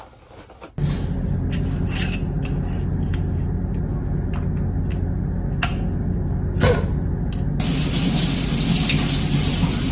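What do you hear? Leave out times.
Kitchen handling noises: faint clicks and rustles, one sharp knock.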